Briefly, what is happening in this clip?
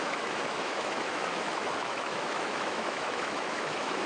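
Shallow stream water rushing and splashing over rocks, a steady, unbroken wash of white water.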